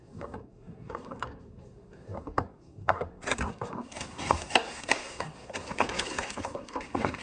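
Eggs being set one by one into an egg storage container: an irregular run of light clicks and knocks, sparse at first and growing busy about halfway through.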